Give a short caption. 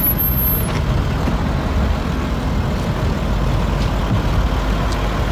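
A car engine idling, a steady low rumble.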